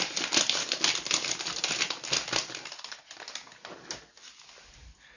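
Rapid crinkling and crackling of a treat packet being handled as a long dog chew is taken out. It is dense for about three and a half seconds, then thins to a few scattered crackles.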